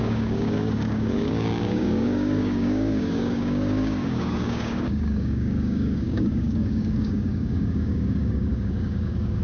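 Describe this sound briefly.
Quad bike engines running.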